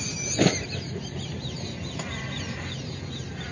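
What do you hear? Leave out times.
Birds calling outdoors.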